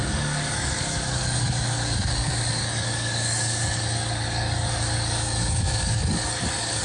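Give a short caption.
A pressure washer runs steadily with the hiss of a foam cannon spraying.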